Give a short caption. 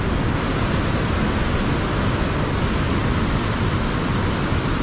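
Waterfall rushing steadily: an even, unbroken hiss of falling water with no changes or breaks.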